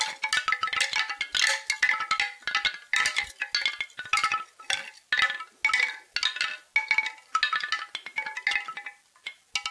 After 12 years it was time to contribute to this wonderful website. Some recordings of my mother's wind chimes.
They are wooden, metal, or plastic and i recorded them with a sm7b, focusrite preamp. unedited and unprocessed, though trimmed.
I'll try to record them all.
unprocessed, percussive, windchime, wood, knock, wind-chime, wooden